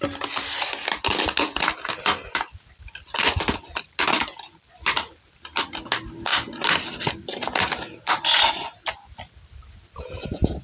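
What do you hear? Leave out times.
Plastic Blu-ray case being handled and closed: a string of sharp plastic clicks and rattles with some rustling.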